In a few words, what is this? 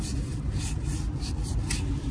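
napkin rubbing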